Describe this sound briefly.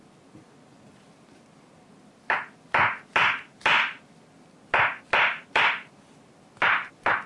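Kitchen knife slicing button mushrooms on a wooden cutting board: four runs of about four quick cuts each, every stroke a crisp slice ending in a knock of the blade on the board.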